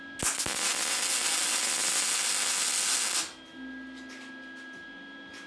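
Electric welding arc on steel: it strikes with a few sharp cracks, then runs as a steady crackling hiss for about three seconds and cuts off suddenly, one short weld on a small steel bracket.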